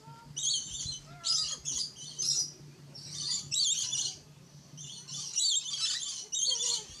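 Lorikeets chattering: shrill chirps and screeches in quick bursts, over and over, with a steady low hum underneath that stops about five and a half seconds in.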